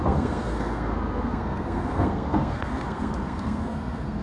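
Steady low rumble of outdoor street background noise, with a few faint clicks, once near the start and a few more around the middle.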